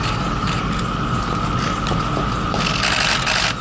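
Outdoor ambience with a steady high-pitched hum, scattered sharp clicks and a short burst of rustling noise near the end.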